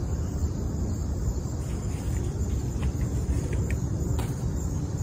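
Crickets trilling steadily, a continuous high-pitched tone, over a low rumble with a few faint ticks.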